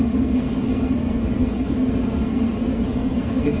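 Steady low mechanical hum of kitchen equipment, with a few steady tones in it over a low rumble.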